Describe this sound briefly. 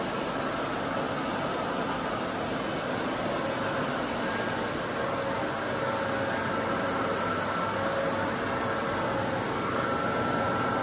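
Machine-shop machinery running.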